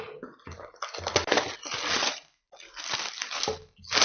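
Clear plastic packaging bag around a plush toy crinkling in a series of irregular bursts as it is handled.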